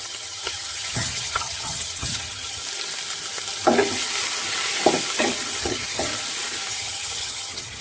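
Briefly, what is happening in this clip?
Freshly added chopped onions sizzling in hot oil in a nonstick kadai, in the early sauté stage of a tempering.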